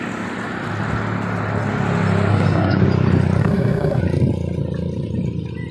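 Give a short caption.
A motor vehicle driving past.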